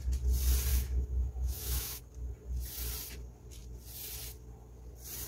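Small paint roller rolled back and forth over a refrigerator's painted metal side, a hiss with each stroke, about one stroke a second, growing softer toward the end. A low rumble runs under the first few strokes.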